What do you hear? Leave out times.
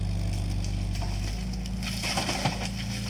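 Mini excavator digging and loading: a diesel engine runs steadily throughout, its note shifting slightly as the hydraulics take load.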